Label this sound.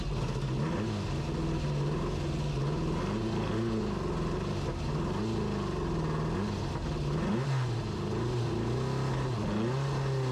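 car engine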